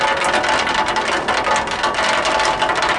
Ленинский пр-т., Москва, Россия - In the yard
In the yard. You can hear water running down the drainpipe and then dripping onto the metal roof of the visor. Snow melts, drops, warm winter. Evening.
Центральный федеральный округ, Россия, 30 January 2020